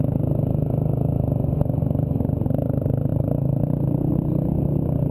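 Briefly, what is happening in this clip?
Dirt bike engine running hard under way, its pitch rising and falling a few times with the throttle and gear changes, with rushing wind noise on the microphone.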